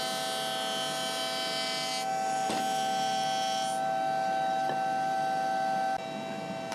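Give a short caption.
Woodworking jointer-planer running with a steady whine while a heavy hardwood board is fed over its cutterhead. The hissing cutting noise comes and goes with each pass.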